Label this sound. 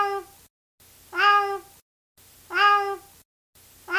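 cat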